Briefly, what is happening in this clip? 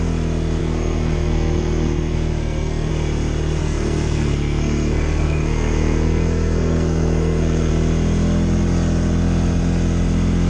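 CFMoto ATV engine running steadily while the quad is ridden along a dirt trail, its pitch rising and dipping slightly a few times with the throttle.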